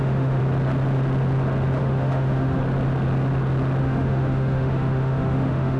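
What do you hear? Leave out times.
Light sport aircraft's piston engine and propeller droning steadily, heard inside the cockpit in cruise flight.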